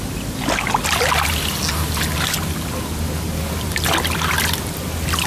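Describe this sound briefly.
Shallow muddy water splashing, sloshing and dripping in irregular bursts as hands move through it and a wet cast net is lifted and handled.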